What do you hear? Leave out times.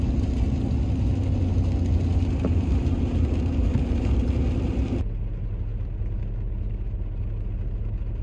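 Vehicle driving on a wet road in heavy rain, heard from inside the cabin: a steady engine hum under a hiss of road and rain noise.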